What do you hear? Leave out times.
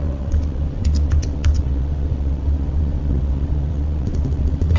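Typing on a computer keyboard: irregular keystroke clicks over a steady low hum.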